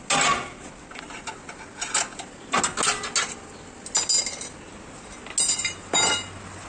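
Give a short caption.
Scattered sharp metallic clinks and knocks as a lined drum-brake shoe from a bus's air brake is handled and fitted against the wheel hub and brake anchor.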